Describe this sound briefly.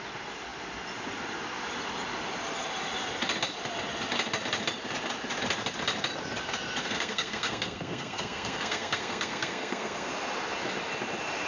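New York City subway trains running through an open-air station: an R68 express and an R160 train. The wheels run on the rails with a steady noise.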